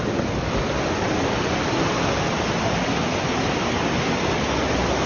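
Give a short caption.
Creek water rushing over rocks in a small cascade of white water.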